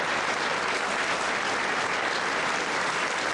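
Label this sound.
applause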